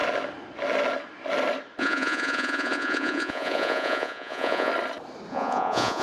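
Electric drill boring a drain hole into a BMW transfer case housing. It runs in three short bursts, then steadily for about three seconds.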